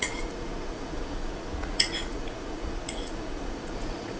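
A metal fork clinking against a plate while cutting into a serving of lasagna: a few light, short clinks, two of them about two seconds apart, over a steady low hum.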